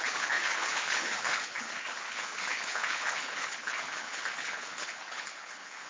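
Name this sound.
applause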